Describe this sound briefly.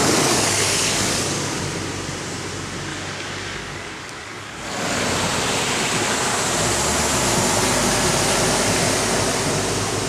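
Cars driving one after another through deep water on a flooded road, their tyres throwing up spray in a loud rushing hiss that swells with each pass, with low engine hum underneath.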